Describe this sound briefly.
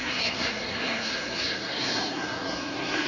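Knight 50 3D radio-controlled model helicopter flying aerobatic manoeuvres overhead, its engine and rotor whine gliding slowly up and down in pitch as it climbs, turns and descends.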